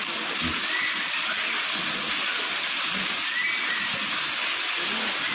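Steady hiss of falling, rushing water from the waterfall that feeds the rock pool.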